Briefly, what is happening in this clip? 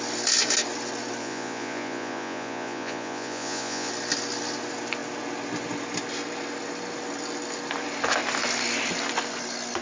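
Microwave oven running with a steady hum, while speaker parts inside it burn, with sharp crackles and pops and short hissing bursts.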